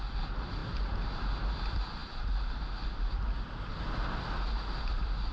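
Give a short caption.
Skis sliding and carving on groomed snow with wind buffeting the microphone.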